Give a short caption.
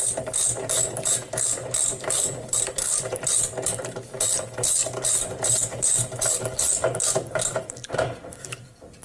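Socket ratchet wrench clicking in a long run of quick, even strokes as it turns the bolt in the centre of a washing machine's drum hub.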